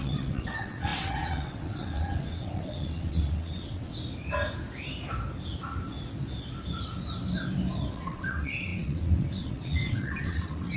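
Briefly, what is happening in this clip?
Birds chirping and calling over a faint low rumble of outdoor background noise.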